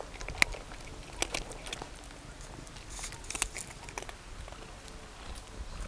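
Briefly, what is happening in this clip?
Several cats crunching dry kibble from plastic bowls: a steady scatter of small crunches and clicks, with a few sharper clicks.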